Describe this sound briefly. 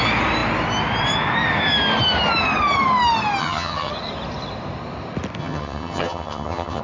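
Road traffic passing.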